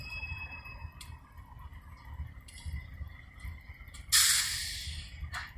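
GE B23-7 diesel locomotives creeping along the track with a low, uneven engine rumble and a thin high metallic squeal from the wheels that fades about half a second in. A sudden loud hiss comes in about three and a half seconds in and dies away over about a second.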